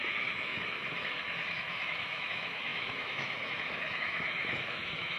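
Steady running noise of an OO gauge model train, its motor and wheels on the rails, heard from a camera riding on the train.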